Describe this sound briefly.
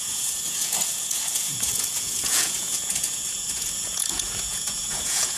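Male alpacas chasing and grappling on a packed dirt path: short scuffing and padded footfalls with a few brief hissing noises, over a steady high-pitched insect drone.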